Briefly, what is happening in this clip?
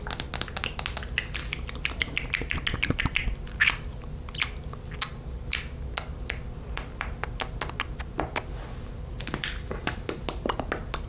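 Close-miked ASMR mouth sounds: fast runs of wet clicks and smacks from lips coated in sticky lip gloss, in bursts with brief pauses.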